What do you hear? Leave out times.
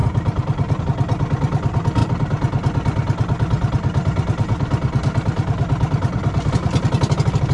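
Small engine of a bangka outrigger boat running under way with a rapid, even beat.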